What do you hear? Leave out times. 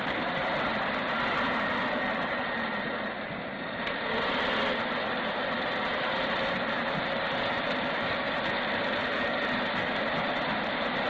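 Battery-electric 7¼-inch gauge miniature locomotive running along the track: a loud, steady rumble of wheels on rail with a faint motor whine.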